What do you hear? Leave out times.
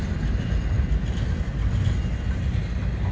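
Freight train of tank cars and covered hoppers rolling past, a steady low rumble of steel wheels on rail with a few sharp clicks.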